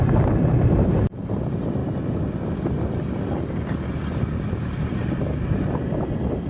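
A vehicle engine running steadily under wind and road noise, as heard while riding along. There is a brief sudden drop about one and a half seconds in, after which the same steady noise resumes.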